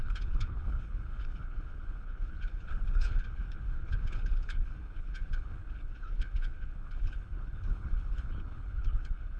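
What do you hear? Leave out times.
Running noise of a dog-pulled cart rolling over wet beach sand, with wind rumbling on the microphone, a steady hum and scattered clicks and rattles from the rig.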